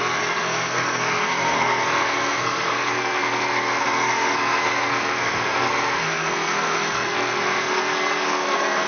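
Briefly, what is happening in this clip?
Handheld electric buffer running steadily, its yellow buffing wheel working polish into an aluminum truck rim around the hub: a motor whine with the rub of the buff on the metal.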